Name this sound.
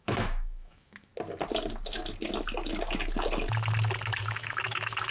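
pouring water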